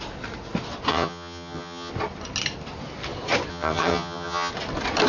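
A removed sheet-steel car front guard being handled: a few scattered light knocks and scrapes, the sharpest about four seconds in.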